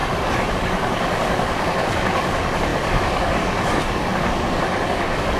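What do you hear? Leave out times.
Running noise of a moving passenger express train heard from inside the coach and at its open door: a steady rumble with wheels clicking over the rail joints.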